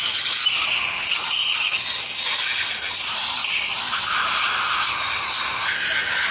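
Suction-cup compressed-air spray gun hissing as it blasts a mist of liquid over a bare aluminium engine block, the hiss shifting in tone as the jet moves across the metal.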